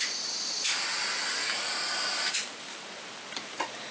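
Butane torch lighter sparking with a sharp click, its jet flame hissing steadily for under two seconds, then shutting off with another click. A few faint ticks follow near the end.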